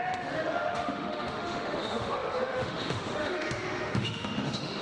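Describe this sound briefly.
Basketball being dribbled on a gym floor, with voices of players and spectators echoing in a large sports hall.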